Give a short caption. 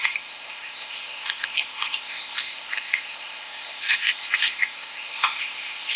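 Computer keyboard keys clicking in small irregular clusters as a password is typed and Enter is pressed.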